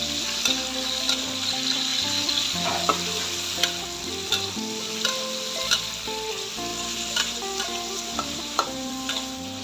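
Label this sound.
frying food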